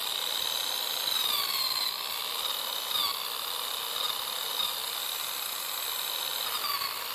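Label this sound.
electric drill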